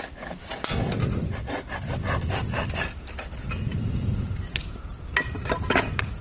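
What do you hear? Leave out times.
Rustling, rubbing and scraping from hands handling gear.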